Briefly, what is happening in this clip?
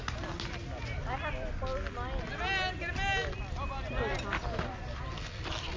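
Indistinct, overlapping voices of children and spectators chattering and calling out around a youth baseball field, over a low steady rumble.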